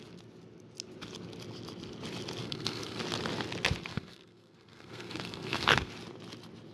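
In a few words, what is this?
plastic packaging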